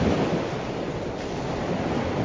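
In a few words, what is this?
ocean waves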